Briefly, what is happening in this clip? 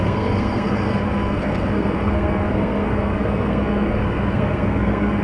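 Steady engine and road noise heard inside a car on the move.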